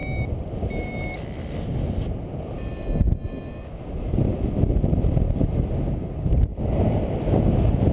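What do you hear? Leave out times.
Airflow rushing over the microphone of a paraglider in flight, swelling and easing, while the pilot's variometer beeps.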